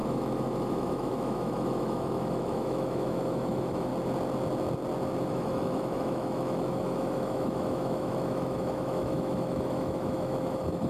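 Outboard motor running steadily at high speed, pushing the boat at towing pace, with an even drone over the rush of water and wind.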